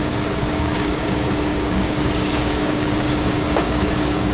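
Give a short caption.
Shredded cabbage and carrot frying in oil in a stainless steel pan: a steady sizzle over a constant low hum.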